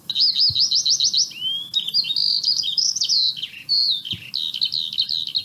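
Songbird singing: a quick run of about eight repeated chirps, then varied warbling phrases, starting after a brief silence.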